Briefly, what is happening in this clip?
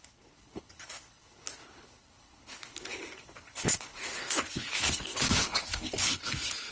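A hand rustling and rubbing a paper sheet as it is pressed and smoothed down onto chipboard.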